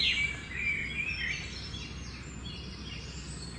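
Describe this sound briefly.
Small birds chirping and trilling in the background, in many short calls.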